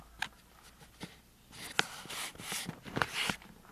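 Two dogs play-wrestling on a couch: scattered soft knocks and clicks with short bursts of scuffling noise, busiest in the second half.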